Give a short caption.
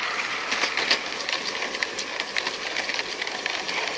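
Skateboard wheels rolling steadily over an asphalt bike path, with scattered sharp clicks.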